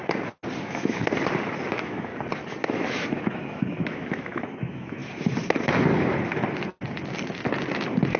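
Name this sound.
fireworks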